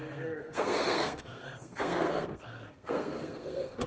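A man blowing up a rubber balloon by mouth: about four forceful puffs of breath into it, with gasping breaths taken in between.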